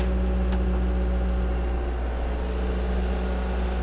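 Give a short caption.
Terex PT-75 compact track loader's 71 hp Perkins diesel running steadily while its hydraulics work the loader arms, with a few sharp clanks.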